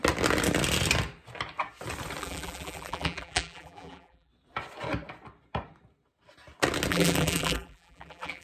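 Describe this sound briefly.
An Inkromancy tarot deck being shuffled by hand.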